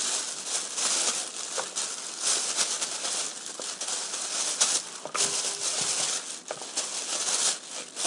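Thin plastic bag crinkling and rustling in irregular bursts as a hand reaches in and handles the floured zucchini slices inside it.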